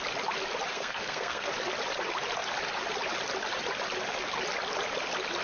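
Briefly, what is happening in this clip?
Steady rush and trickle of flowing river water, unbroken and even throughout.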